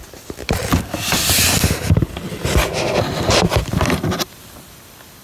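Handling noise: a run of knocks, clicks and rustling as a phone is moved around and set down among cardboard, ending suddenly about four seconds in, after which the room is nearly silent.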